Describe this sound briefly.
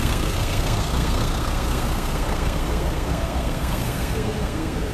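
A car engine idling over a steady low rumble of street traffic.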